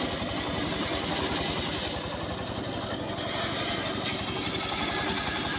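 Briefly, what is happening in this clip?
Engine-driven circular saw of a portable sawmill ripping an acacia log lengthwise.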